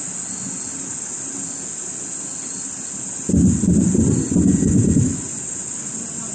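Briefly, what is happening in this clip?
Steady high-pitched chirring of crickets or other night insects.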